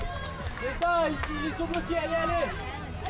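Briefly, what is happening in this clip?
Players' voices calling out and talking on the field, fainter than commentary and carried at a distance, over a steady low outdoor rumble.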